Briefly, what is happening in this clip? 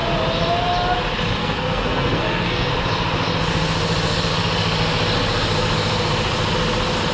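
Bus engine idling steadily, with a low hum and a faint steady tone, and faint voices in the background.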